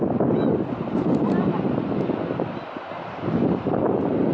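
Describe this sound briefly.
Wind buffeting the camera microphone in irregular gusts, with people's voices mixed in.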